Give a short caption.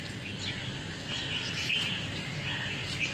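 Many birds chirping and calling over a low steady background hum.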